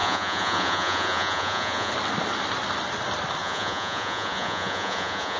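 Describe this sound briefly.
HO scale model freight trains running on the layout's track: a steady rushing rattle of small wheels on rail, with a faint low hum under it.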